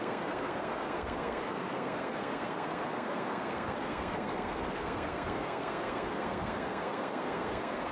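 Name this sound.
river rapid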